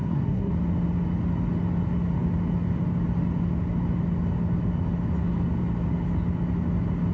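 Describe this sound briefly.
Airliner cabin drone: the jet engines and rushing air make a steady, unbroken roar with a strong low hum, unchanged throughout.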